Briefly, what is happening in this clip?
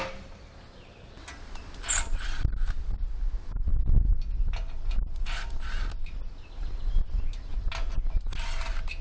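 Steel server-rack parts being taken apart by hand: a string of irregular metal clanks and knocks from the brackets and rails, some with a short ring.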